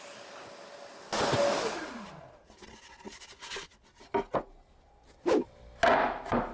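A loud swish about one and a half seconds in, falling in pitch, then a series of sharp knocks, the loudest about six seconds in.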